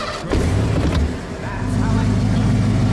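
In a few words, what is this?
car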